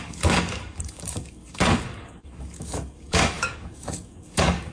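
Hand squeezing and pressing wet pizza dough in a bowl by hand, making irregular wet slaps and thumps, about six in five seconds, as the yeast water is worked into the rested dough.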